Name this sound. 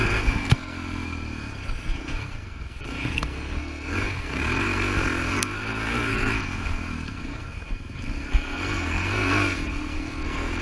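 dirt bike engine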